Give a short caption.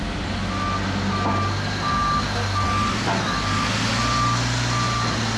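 Komatsu HD785-7 rock truck's big 12-cylinder diesel engine running steadily, its low sound swelling and easing.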